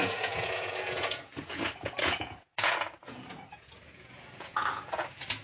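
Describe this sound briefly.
Clanks and knocks of a metal pot being handled in a stainless steel sink.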